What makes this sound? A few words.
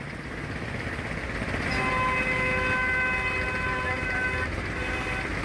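vehicle horn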